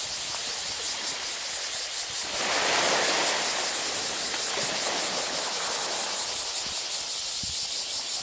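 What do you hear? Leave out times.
Steady wash of small waves on a coral-rubble shore.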